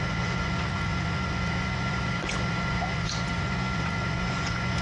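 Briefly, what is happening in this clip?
Eating sounds: a few faint squishes and small clicks as pieces of lechon (roast pork) are picked apart by hand and chewed. Under them runs a steady low hum with a faint high whine.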